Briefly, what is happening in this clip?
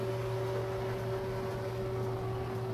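Rans S-7 bush plane's engine and propeller running at high power, holding a steady pitch after throttling up.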